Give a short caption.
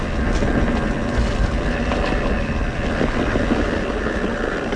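Mountain bike riding over rough ground, with a steady rattle and rumble under wind buffeting the microphone.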